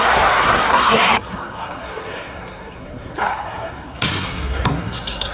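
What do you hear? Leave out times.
Indoor volleyball match ambience in a large gym: spectators talking and calling out, with sharp smacks of the ball being served, passed and spiked.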